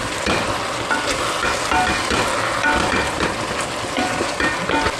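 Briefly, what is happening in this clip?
Chicken pieces and spices sizzling quietly in a pot.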